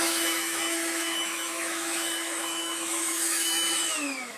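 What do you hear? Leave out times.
A few scattered light clicks and knocks.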